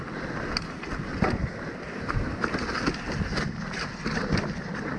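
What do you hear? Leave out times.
Mountain bike rolling fast down a rocky dirt trail: tyres crunching over loose stones, with frequent irregular knocks and rattles from the bike jolting over rocks, and wind rushing on the microphone.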